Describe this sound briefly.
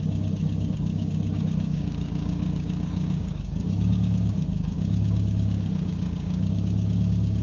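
VW Gol G2 CHT engine running at low revs as the car is eased back and forth on the clutch, with a few light knocks. There is only a slight noise on clutch engagement, which the owner puts down to the clutch pedal height being set too high so it engages late and judders.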